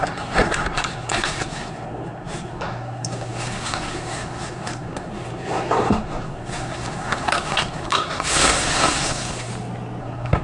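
Packaging being handled during an unboxing: a cardboard box and plastic wrapping moved and rustled, with scattered knocks and clicks, over a faint steady hum.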